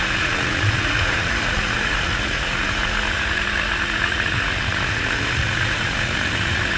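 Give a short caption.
Flex-wing microlight trike's engine and pusher propeller running steadily while the trike taxis on the ground.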